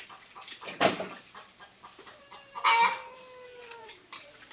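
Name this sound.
chicken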